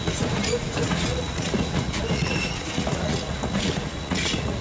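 Wooden passenger coaches of a steam train rolling past at low speed: a steady rumble of wheels on rail with clanks and knocks, and a few brief thin wheel squeals.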